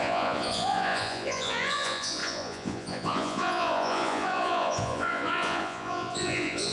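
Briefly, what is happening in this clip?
Basketball bouncing on a hardwood gym floor during live play, among players' and spectators' voices and shouts, echoing in the hall.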